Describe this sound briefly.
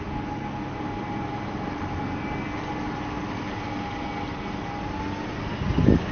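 Single-deck buses running and driving past.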